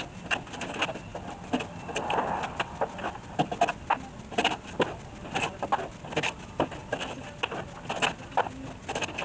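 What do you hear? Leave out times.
Bark being cut and split off a black walnut log with a hand-held blade.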